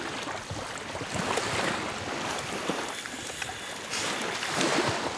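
Surf washing on the beach with wind on the microphone: a steady rushing noise.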